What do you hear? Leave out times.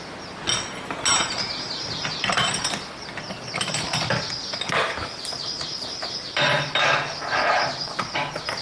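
Sharp metal clicks and knocks of a spanner and socket on an outboard's spark plug as it is loosened.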